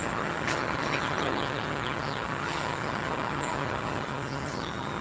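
Small songbirds giving short, high chirps now and then, some falling in pitch, over a steady hum of city background noise.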